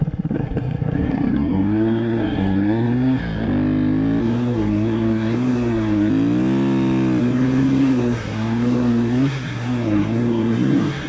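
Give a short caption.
Snowmobile engine running hard under throttle, its pitch rising and falling again and again as the throttle is worked.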